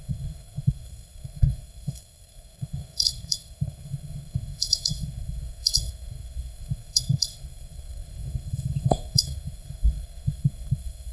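Short, sharp plastic clicks, mostly in quick pairs and threes, scattered over several seconds: an Insta360 action camera and its mount being handled and adjusted.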